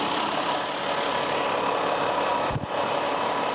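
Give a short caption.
Mercedes-Benz OM471 inline-six diesel engine running steadily at idle, about 700 rpm.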